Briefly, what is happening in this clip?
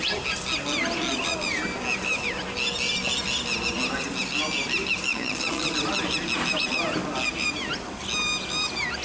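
Many birds calling from the surrounding trees: a dense, continuous chatter of short, high, gliding chirps and whistles.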